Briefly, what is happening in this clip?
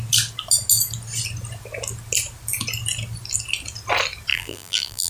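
Close-miked chewing of a mouthful of vinegret beet salad: soft, wet mouth smacks and small clicks, scattered and irregular.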